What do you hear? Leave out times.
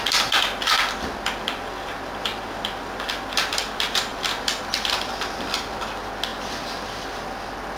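Jing Gong airsoft HK416 replica being quickly taken apart and put back together by hand. Parts click, snap and knock against each other in dense runs of rapid clicks, with quieter handling between them.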